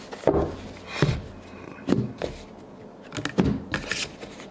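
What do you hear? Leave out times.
Tarot cards being handled on a cloth-covered table: about a dozen irregular soft taps and slaps as the deck is cut and the piles are picked up and set down, with the rub of cards sliding against each other.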